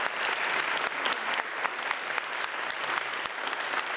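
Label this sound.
applause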